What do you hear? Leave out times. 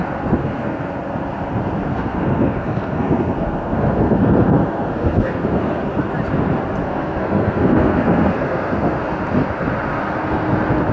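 Indistinct voices of people talking over steady outdoor background noise that swells and falls.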